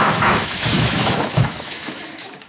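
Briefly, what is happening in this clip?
Electric jackhammer chiselling at a tempered-glass pool-fence panel.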